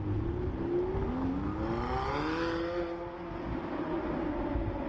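McLaren 720S's twin-turbo V8 accelerating hard away, its engine note climbing in pitch and dropping back several times as it shifts up through the gears.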